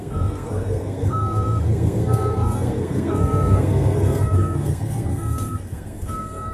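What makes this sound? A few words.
backup alarm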